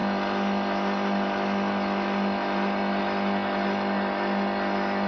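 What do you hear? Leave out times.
Nanobubble aerator's electric motor running, a steady unchanging hum with a strong low note and a hiss over it.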